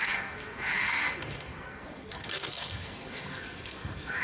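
A cable tie being drawn through its ratchet lock around a graft union, in short runs of quick clicks. A bird calls three times: twice near the start and once near the end.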